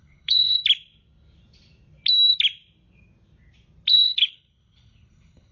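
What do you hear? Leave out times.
Caged prenjak singing.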